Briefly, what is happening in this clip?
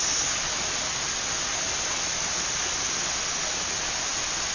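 Waterfall and mountain stream rushing steadily: a dense, even hiss of water with a bright high edge.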